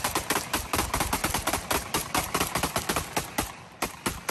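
Rapid semi-automatic fire from a Draco AK-pattern pistol, about six shots a second, emptying a magazine. It stops about three and a half seconds in, and after a short pause a second string of pistol shots begins.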